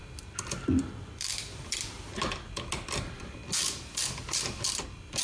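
Socket ratchet wrench clicking in short, irregular runs of strokes as the terminal nuts on a battery isolator's posts are tightened.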